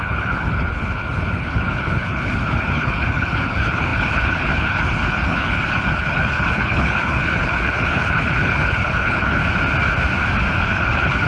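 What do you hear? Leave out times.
Steady, unbroken rush of the Button Rock Dam outlet's high-pressure jet of water shooting out and crashing into the river below.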